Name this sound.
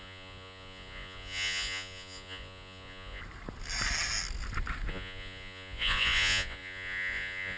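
water on hull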